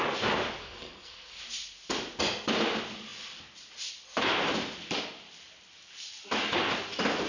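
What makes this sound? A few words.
objects handled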